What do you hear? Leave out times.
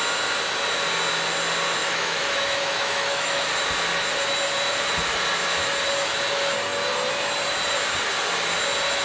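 Bissell CrossWave wet-dry vacuum mop running steadily on a rug, a really loud motor with a constant high whine over its rushing noise.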